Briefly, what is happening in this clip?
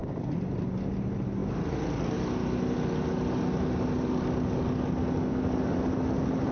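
1972 Ford Bronco race truck driving off-road at speed: the engine runs under load over heavy wind and road noise.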